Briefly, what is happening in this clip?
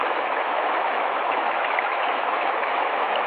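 Shallow rocky stream rushing and splashing over stones in a steady, even flow.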